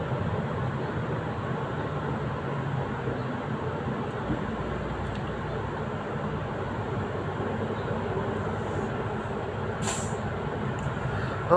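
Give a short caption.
Solaris Urbino 8.9 city bus on the move, heard from inside at the front of the cabin: a steady engine and road drone.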